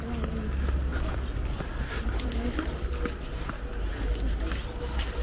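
Footsteps of people walking on an asphalt street, heard as scattered light clicks, over a constant low rumble and a steady thin high-pitched tone.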